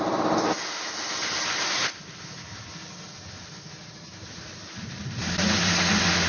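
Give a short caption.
AuroraPRO AIRHOLD 40 air plasma cutter cutting a steel pipe.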